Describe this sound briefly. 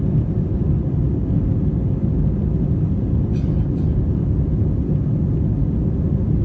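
Airbus A320 cabin noise heard from a seat behind the wing during the climb after takeoff: a steady, deep rumble of the engines and rushing air.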